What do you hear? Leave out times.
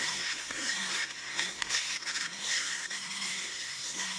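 Vintage pre-1990 motocross motorcycle engine heard on board at race pace, its pitch rising and falling constantly as the throttle opens and closes through the corners and straights.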